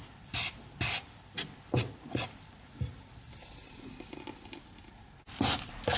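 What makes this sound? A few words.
stirring dough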